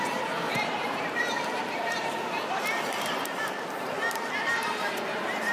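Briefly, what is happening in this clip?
Indistinct chatter of many voices in a large gym hall, a steady background murmur with no single voice standing out.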